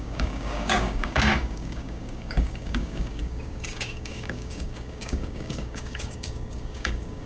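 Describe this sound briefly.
A knife and hands working through a deep-fried whole chicken on a plastic cutting board: scattered light clicks and taps.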